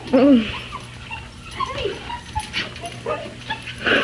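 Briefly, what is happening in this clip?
Dogs whining and whimpering in many short rising and falling cries, the excited whines of dogs greeting their returning owner, with a few soft thumps.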